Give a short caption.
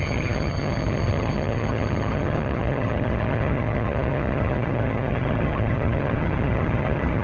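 Class 37 diesel locomotive's English Electric V12 engine running with a steady heavy rumble as it approaches slowly.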